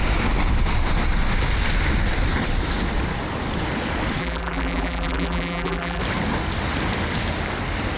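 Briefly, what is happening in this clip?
Wind gusting over the microphone.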